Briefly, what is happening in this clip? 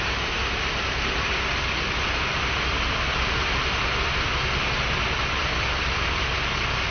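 Bus engine idling steadily, a low even hum under a constant hiss.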